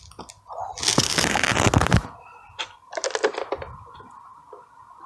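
Loud crackling handling noise close to the microphone: a dense burst of crackles about a second in, lasting about a second, then a shorter, quieter cluster of crackles about three seconds in.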